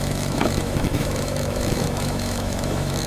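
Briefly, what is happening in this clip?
Fishing boat's engine running steadily while trolling, a constant hum under a hiss of wind and water.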